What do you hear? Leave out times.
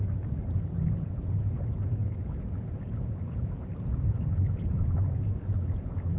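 Deep, low rumbling and bumping of the Greenland ice sheet's glacier ice shifting as it moves, picked up through geophones in the ice. It swells and fades unevenly, with faint trickling and scattered small ticks from the melting surface above it.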